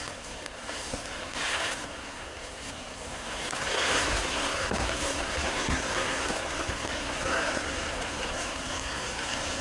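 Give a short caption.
Wood campfire burning: a steady hiss with crackling and a handful of sharp pops.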